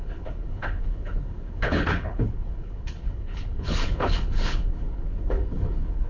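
Scattered knocks and scrapes of wooden display furniture being handled and shifted, with a louder knock about two seconds in and a run of brisk scraping strokes around four seconds in.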